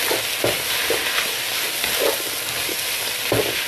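Beef strips and green pepper sizzling in a frying pan while a wooden spatula stirs them, giving short scrapes and knocks against the pan at irregular moments over a steady sizzle. The peppers are being wilted briefly in the cooked meat.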